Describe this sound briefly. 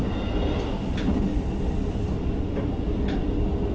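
Diesel multiple unit running along the track, heard from inside the driver's cab: a steady low rumble and drone with scattered sharp clicks as the wheels pass over rail joints.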